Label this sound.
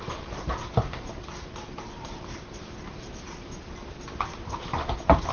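hand tool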